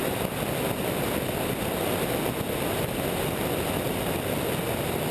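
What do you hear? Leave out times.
Steady rush of wind and road noise on a camera mounted on the hood of a moving car, holding level throughout.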